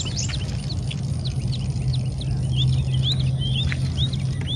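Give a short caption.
Several wild birds chirping and calling in quick short notes all through, over a steady low hum.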